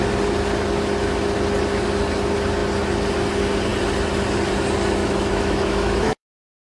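A steady mechanical hum, like an engine idling, over an even hiss; it cuts off abruptly about six seconds in, leaving dead silence.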